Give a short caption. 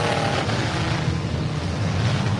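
Engines of several demolition-derby compact cars running and revving together.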